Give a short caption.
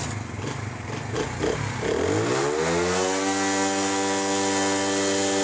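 Road Prince China 70cc single-cylinder four-stroke motorcycle engine running.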